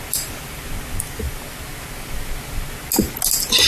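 Sparse computer mouse clicks. There is one about a third of a second in and a faint one about a second in, then a quick run of several clicks a little after three seconds.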